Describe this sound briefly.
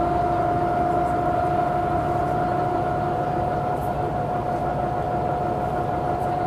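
1998 MAN NG 312 articulated city bus under way, heard from on board: a steady engine and drivetrain rumble with a steady high whine on top, as the bus holds an even speed.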